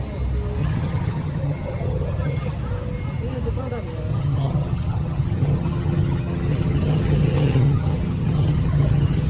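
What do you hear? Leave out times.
Street traffic: a steady low engine rumble.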